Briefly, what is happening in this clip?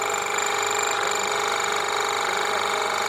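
Keiser KT17999 crack-injection pump running steadily, a constant mechanical whine with a few high tones that shift slightly now and then, as it pushes injection chemical through the hose and packer into a concrete floor crack.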